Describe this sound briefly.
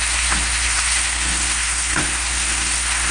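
Diced pork fatback (toicinho) frying in a metal pan, sizzling steadily as its fat renders out. A spoon stirs the pieces, scraping against the pan now and then.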